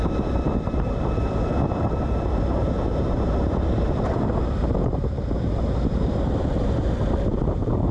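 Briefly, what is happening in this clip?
Ural Gear Up sidecar motorcycle under way, heard from just beneath the rig: wind buffeting the microphone and tyre and road rumble over the running of its air-cooled boxer twin, loud and steady, with a faint thin whine above it.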